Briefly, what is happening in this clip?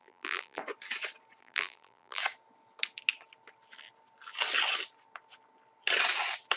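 A trading card being torn apart by hand to get at the card inside: a series of short, crackling rips of thin cardboard.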